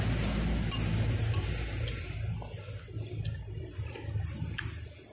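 A metal spoon clicks against a soup bowl a few times while soup is eaten, over a steady rushing noise that dies down about two and a half seconds in.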